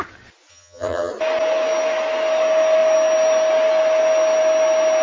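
A short pitched sound breaks off at the start. After a moment of silence, a steady motor drone with one constant whine comes in, like a small electric appliance running.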